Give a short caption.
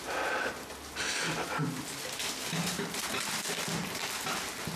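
A person breathing heavily and unevenly in short panting breaths.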